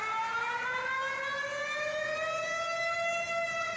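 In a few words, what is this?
siren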